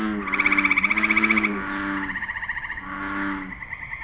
Belleplain State Forest, Woodbine, NJ, USA - frog lek
gray tree frogs, bullfrogs, green frogs and spring peepers recorded in a small pond located on the fringe of Belleplain State Forest. Fostex fr=2le with AT3032 mics